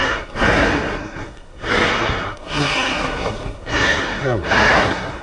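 Heavy, rapid breathing with a few short grunts, about one breath a second, from riders straining to lift a fallen motorcycle.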